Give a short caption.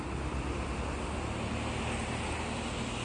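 Road traffic noise.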